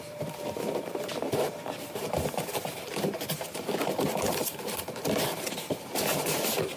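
Hands handling a cardboard parts box: irregular rustling, scraping and knocks of cardboard, with a sharp knock a little before the end.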